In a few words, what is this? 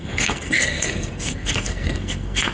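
hoof trimming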